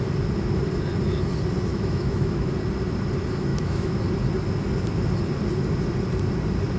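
Steady low cabin drone inside an Airbus A220-300 in flight on its descent: engine and airflow noise heard from a window seat, even and unchanging.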